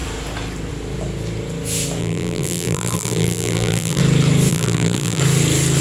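Road traffic: a heavy vehicle's engine running steadily, growing louder about halfway through and staying loud until near the end.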